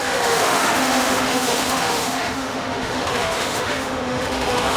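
ARCA stock cars' V8 engines at racing speed on the track, several cars at once, their engine notes sliding slowly down and back up in pitch as they pass.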